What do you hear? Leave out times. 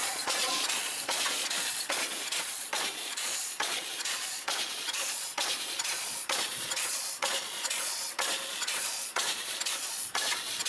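Home-made twin-cylinder compressed-air locomotive running along its track.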